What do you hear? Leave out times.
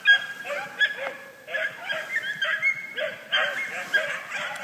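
A pack of hounds, about five dogs, yipping and baying over one another in a continuous chorus of short, arching calls.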